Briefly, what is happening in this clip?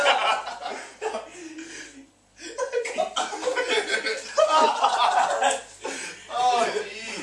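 A group of young men laughing and chuckling.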